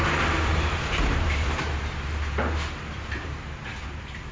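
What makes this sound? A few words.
engine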